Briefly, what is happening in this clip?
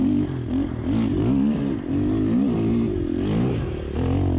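Enduro dirt bike engine revving hard while being ridden, its pitch rising and falling with throttle and gear changes.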